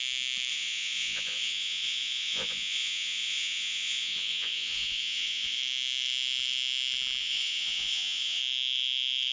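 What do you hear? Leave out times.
A cicada singing at close range.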